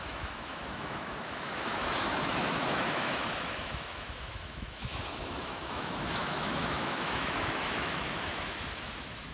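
Small surf breaking and washing up a sandy beach, swelling twice as waves come in, with wind buffeting the microphone.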